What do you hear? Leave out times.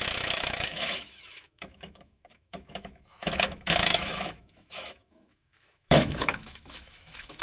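Hand work on a truck's pedal assembly: scattered metal clicks and knocks between two bursts of scraping, rattling noise.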